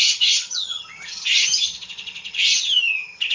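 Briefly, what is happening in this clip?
Kapas tembak bulbul singing.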